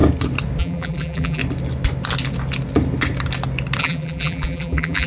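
Plastic toy packaging being handled and picked open by hand: a quick, irregular run of small clicks and crinkles.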